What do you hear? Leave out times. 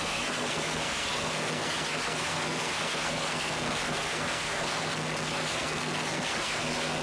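Modified Hawker Sea Fury racer's Pratt & Whitney R-4360 radial engine running steadily at high power on a ground run-up, the propeller and open exhaust stacks making a loud, even drone.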